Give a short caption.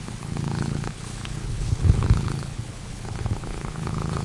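Domestic cat purring steadily while being stroked on the head.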